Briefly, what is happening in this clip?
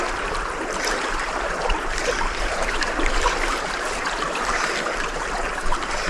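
River water flowing, a steady soft rushing, with a few brief low bumps now and then.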